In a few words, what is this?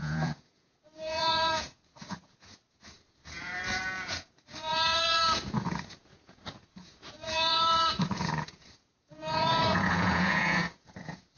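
sheep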